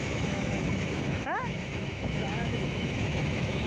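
Container freight train passing close by: the steady running noise of its wagons on the rails. A short rising call, like a voice, cuts across it about one and a half seconds in.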